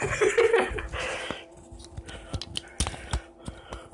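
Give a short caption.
Cap guns firing.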